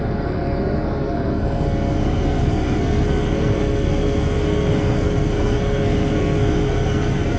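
A heavy truck's engine running steadily, a low rumble with a steady hum above it.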